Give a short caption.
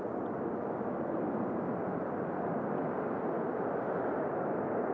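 Jet engines of stealth fighter jets taking off: a steady, muffled rushing noise that slowly grows louder.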